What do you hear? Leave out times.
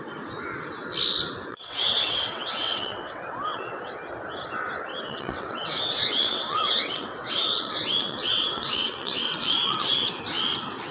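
Birds chirping over a steady low background hiss.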